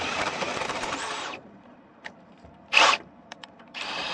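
Power drill turning a hole saw through metal deck plate, grinding steadily for about a second and a half before stopping. A short, sharp burst about three seconds in, then the drill cuts again near the end.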